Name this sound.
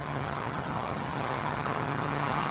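road traffic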